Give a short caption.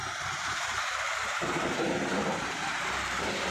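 JCB 2DX backhoe loader working its front bucket, its diesel engine running under a steady, loud mechanical clatter.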